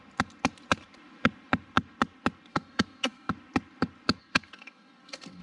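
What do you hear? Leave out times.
A brief burst of handling noise.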